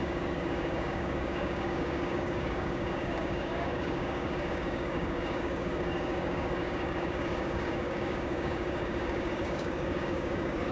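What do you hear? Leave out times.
Diesel locomotive running with a steady drone, a constant hum with no let-up.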